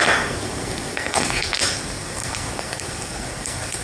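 A small paper-and-foil alcohol prep pad packet being torn open by hand: a faint rustle at the start, then a few short crackling tears around one and a half seconds in, with light ticks of handling after.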